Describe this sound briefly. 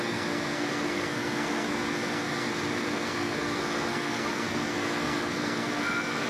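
Steady, loud roar of a dual-fuel bogie hearth forging furnace running, its burners and combustion blowers making an even rush with a low hum.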